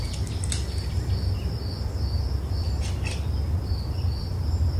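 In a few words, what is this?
insect chirping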